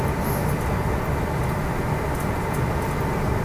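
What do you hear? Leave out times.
Interior running noise of a JR East E259 series Narita Express train moving at speed: a steady low rumble and hum with a few faint scattered ticks.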